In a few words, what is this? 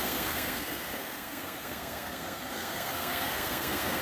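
lake waves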